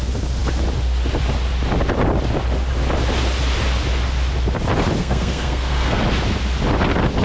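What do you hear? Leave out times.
Spray and foaming bow wave rushing along the hull of a fast-running pilot boat in choppy sea, with heavy wind buffeting on the microphone. The rush of water swells and eases several times as the hull meets the waves.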